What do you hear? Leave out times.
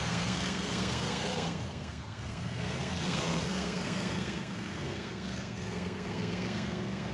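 Several V8 demolition derby cars' engines running and revving together in a loud, continuous rumble.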